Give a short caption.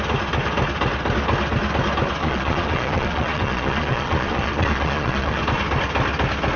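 Engine idling with a steady, rapid low beat.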